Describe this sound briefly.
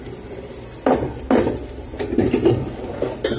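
Small metal jeweller's hand tools clinking and clattering as they are picked up and set down among other tools.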